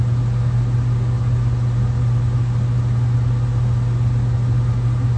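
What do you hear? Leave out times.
Steady low mechanical hum with a few faint steady tones above it, unchanging throughout.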